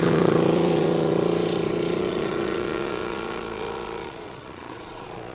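Godet-Egli-Vincent Sport GT's 1300cc Vincent V-twin engine and exhaust riding away at a steady throttle, its note fading as the bike recedes and dropping much lower about four seconds in.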